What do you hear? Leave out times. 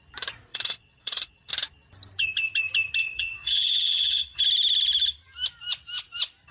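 Myna (sáo đen) calling over and over: rapid chattering runs of short notes and trills with brief pauses between them, and a few longer harsh calls.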